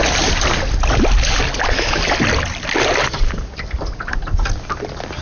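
Hooked blue catfish splashing at the surface beside the boat, several splashes over the first three seconds or so, then quieter. Wind rumbles on the microphone throughout.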